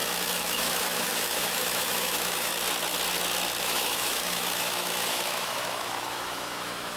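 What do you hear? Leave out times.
Homemade electric lawnmower with a Century electric motor running at 1725 rpm, giving a steady hum.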